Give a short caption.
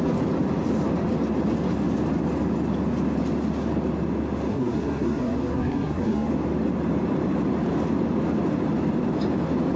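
Steady cabin noise of an Airbus A320-214 in cruise, heard from inside the cabin: an even rush of airflow and engine drone, with faint steady hums above it.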